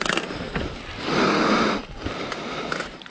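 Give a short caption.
Enduro motorcycle riding over rough dirt trail: an uneven, noisy rumble with frequent knocks and rattles from the ground and bike, rising and falling in loudness.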